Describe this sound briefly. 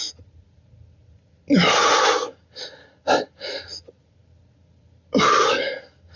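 A man breathing hard through exercise reps.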